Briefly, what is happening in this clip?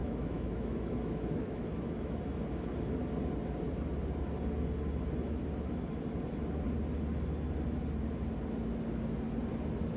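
Cabin noise of a Seoul Subway Line 1 electric commuter train running at speed: a steady rumble from the running gear on the rails with a low droning hum.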